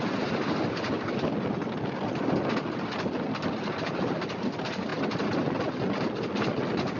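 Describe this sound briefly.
Passenger train running at speed, heard from one of its own coaches with the camera out of the window: a steady rumble of wheels on rails mixed with rushing air.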